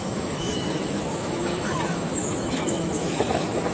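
Steady high-pitched drone of forest insects, with a few faint short calls over it.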